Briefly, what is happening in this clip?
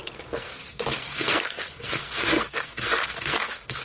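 Hands playing with slime: a dense run of crunchy crackling as crumbly green slime is squeezed and kneaded.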